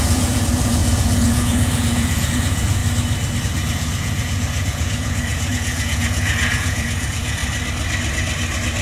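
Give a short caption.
Freight train passing close by: the steady rumble and rattle of covered hopper cars rolling on the rails.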